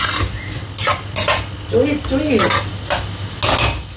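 Plastic spatula stirring and scraping chopped kailan (Chinese kale) around a frying pan, about half a dozen sharp scrapes against the pan over a light sizzle of the stir-fry. The stirring stops near the end.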